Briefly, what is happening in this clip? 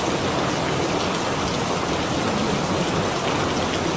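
Steady rain sound: an even, unbroken hiss of rainfall with a few faint drop ticks.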